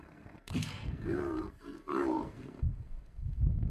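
A sudden sharp noise a little over half a second in, then a leopard snarling twice, followed by deep rumbling near the end.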